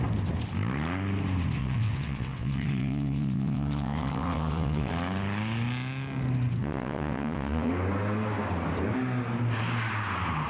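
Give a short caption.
BMW E30 318is rally car's 1.8-litre four-cylinder engine revving hard and falling away again and again, its note climbing and dropping through the gears as the car is driven flat out round tight corners.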